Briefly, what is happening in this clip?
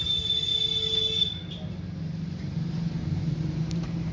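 Kirloskar 24 hp two-cylinder diesel engine running steadily with a low hum.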